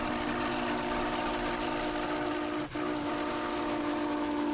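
Steam locomotive whistle blowing one long, steady blast of several tones sounding together. It breaks off for an instant about three seconds in, then carries on, over the low rumble of the working locomotive.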